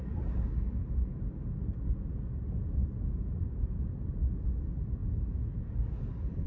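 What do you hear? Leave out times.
Steady low road rumble inside a moving car's cabin, from tyres and engine at cruising speed.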